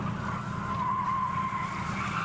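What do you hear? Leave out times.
Car tyres squealing in a long, sustained drift slide, over the car's engine running hard.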